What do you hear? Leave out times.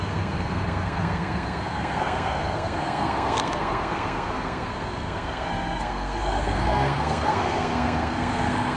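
Road traffic passing.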